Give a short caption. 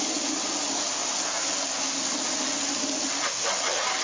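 Water poured from a container onto a Posiflex touchscreen terminal, dousing a flame.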